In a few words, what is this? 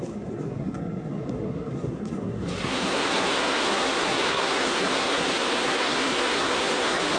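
rain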